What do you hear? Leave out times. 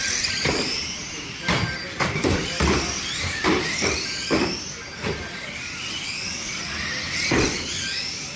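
Small electric radio-controlled stock cars racing on a carpet track: motors whining up and down in pitch as they speed up and slow down, with sharp knocks as cars hit each other and the barriers.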